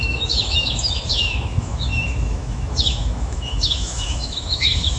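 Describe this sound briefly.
Songbirds chirping and singing, a busy run of short chirps and quick falling notes all through, over a faint low rumble.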